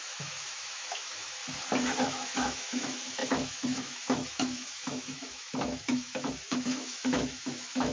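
Wooden spatula stirring and scraping tomato masala in a non-stick kadai over a steady sizzle of frying. The sizzle runs alone at first; about one and a half seconds in, quick repeated stirring strokes begin, about three a second.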